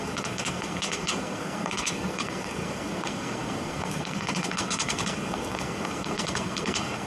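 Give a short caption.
Light, quick clicks coming in short irregular runs of several at a time, over a faint steady low hum. No meow is heard.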